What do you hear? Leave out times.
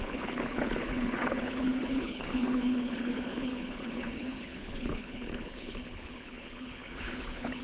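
Mountain bike rolling fast downhill on a dirt fire road: tyre and trail noise with a steady buzz throughout and scattered short clicks and rattles.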